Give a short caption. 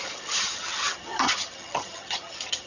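Light handling sounds: a few sharp clicks and knocks.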